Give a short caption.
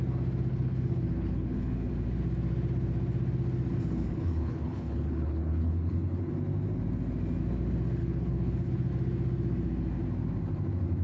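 A bus engine running steadily under way, its low drone changing pitch several times as it moves.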